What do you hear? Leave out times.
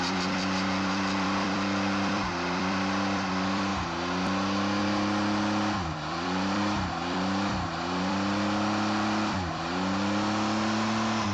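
Ford F-150 pickup doing a burnout: the engine is held at high revs and the rear tyres spin on the pavement. The engine note starts suddenly and holds steady, dipping briefly and picking back up many times as the revs waver.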